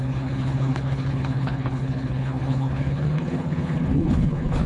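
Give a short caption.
Ford F-350 Super Duty service truck's engine idling while it maneuvers, its pitch stepping up and down a few times as the driver eases on and off the throttle.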